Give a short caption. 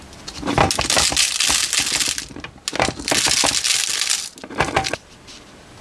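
Birdseed poured through a plastic funnel into a plastic 2-liter soda bottle.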